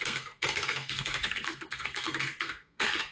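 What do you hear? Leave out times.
Typing on a computer keyboard: quick runs of keystrokes broken by a few short pauses.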